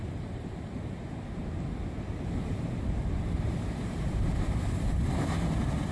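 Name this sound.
ocean surf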